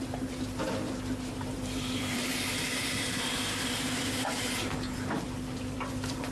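Steady machinery hum aboard a dive support vessel, with a loud hiss that starts about one and a half seconds in and stops abruptly about three seconds later, and a few short knocks of diving equipment being handled.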